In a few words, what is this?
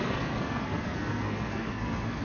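traffic noise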